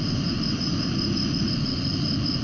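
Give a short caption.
A continuous high, rapidly pulsing insect trill like crickets chirping, over a steady low rumble of wind on the microphone.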